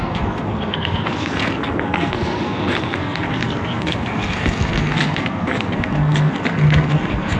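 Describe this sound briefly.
Steady outdoor background noise with light, scattered footsteps on asphalt.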